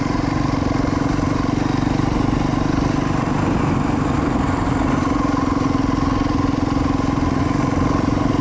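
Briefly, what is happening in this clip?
Dirt bike engine heard on board, running at a steady, even speed along a gravel road.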